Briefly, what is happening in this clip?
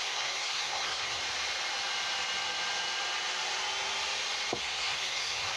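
Corded electric Stihl chainsaw running and cutting into a wooden log.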